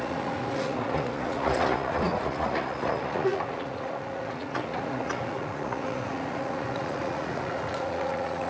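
Sumitomo 300-class hydraulic excavator's diesel engine running steadily under load as its bucket digs into broken stone and rubble, with rocks knocking and clattering against the steel bucket, most densely about one and a half to three seconds in.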